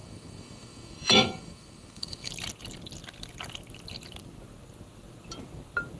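One sharp clink against a glass mixing bowl about a second in, then faint pouring and stirring as warm gelatin mixture is poured from a stainless saucepan into thick chocolate pudding and whisked in.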